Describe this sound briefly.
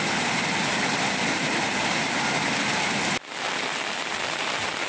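Steady rain falling, as a continuous hiss of noise.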